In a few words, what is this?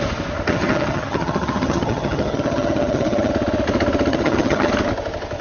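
motorcycle engine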